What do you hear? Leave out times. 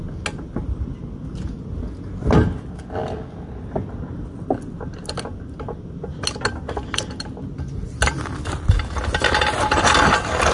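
Floor jack being let down and pulled out from under a car: scattered metal clicks and knocks.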